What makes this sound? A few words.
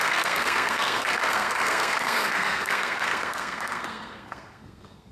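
applause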